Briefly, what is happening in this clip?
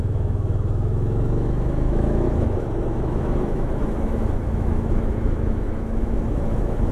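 Motorcycle engine running as the bike rides down a winding hill road, with steady road and wind noise.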